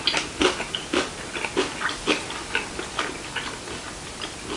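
Close-miked chewing of a mouthful of sushi roll: soft, moist chewing sounds about twice a second, growing fainter toward the end.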